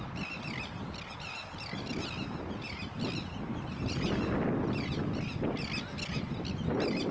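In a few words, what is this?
birds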